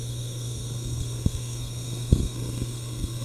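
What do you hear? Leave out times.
Litex Vortex hugger ceiling fan running, its motor giving a steady low hum.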